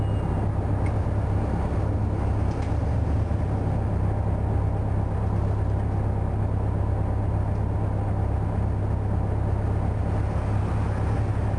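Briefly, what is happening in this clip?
1972 Flxible New Look bus's Detroit Diesel 8V71 two-stroke V8 idling steadily, with the bus at a standstill, heard from inside the bus.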